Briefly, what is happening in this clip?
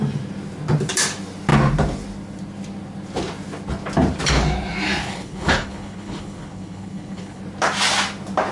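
Irregular knocks, thuds and scrapes of heavy UPS battery modules being handled on a high shelf while someone climbs up onto a tumble dryer to reach them.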